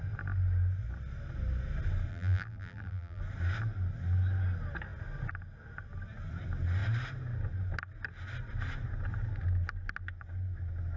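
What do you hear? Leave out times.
Engine of an off-road trial car heard from inside the open cab, revving up and dropping back as the car works over rough ground.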